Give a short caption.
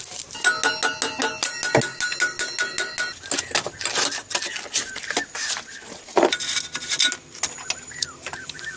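Hand tools and bare metal motorcycle parts clinking and clicking during disassembly.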